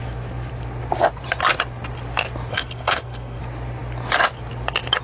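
Quahog shells being broken apart by hand, a scattered run of sharp clicks and cracks of shell on shell that starts about half a second in.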